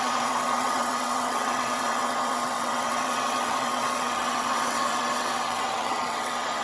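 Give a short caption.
Electric heat gun blowing steadily, a fan whoosh with a steady hum, as it is worked over the golf cart's black plastic cup-holder dash.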